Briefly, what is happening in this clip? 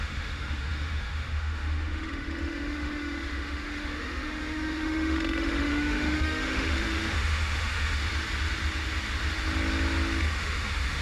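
Husaberg 350 single-cylinder four-stroke supermoto running at road speed, with heavy wind rumble on the microphone.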